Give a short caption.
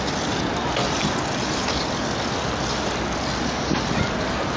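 Steady rush of wind on the microphone and bicycle tyre noise on asphalt while riding.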